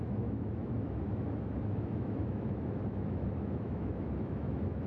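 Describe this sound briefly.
Mosque congregation's voices after the Isha prayer, heard as a dense murmur echoing in the large prayer hall.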